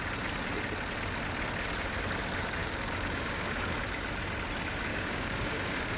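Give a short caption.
Vintage tractor engines running steadily under load as they pull ploughs.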